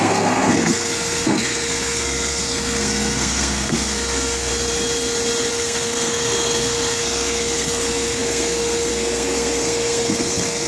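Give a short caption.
Bee vacuum's motor running with a steady whine.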